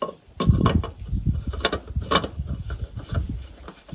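Irregular clicks, knocks and scraping of tools and parts being handled during machine servicing work.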